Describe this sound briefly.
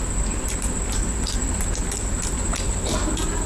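Close-miked chewing and lip-smacking of two people eating soft egg toast.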